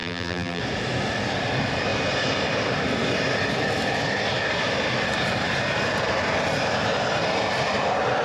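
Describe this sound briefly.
F-16 fighter jets taxiing, their jet engines running as a steady rushing noise with a high, even whine.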